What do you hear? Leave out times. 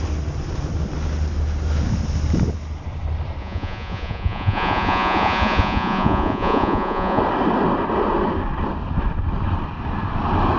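Wind buffeting a snowboarder's camera microphone on the way down a groomed piste, with the snowboard's edge scraping and hissing over the snow.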